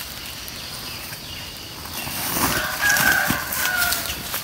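A rooster crowing once, faintly, beginning a little past the middle and lasting about two seconds.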